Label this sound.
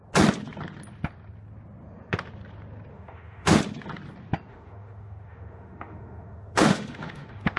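rifle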